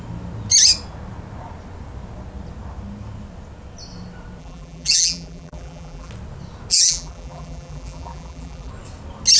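Female double-collared seedeater (coleiro) calling: four short, high-pitched calls a few seconds apart, over a faint low hum.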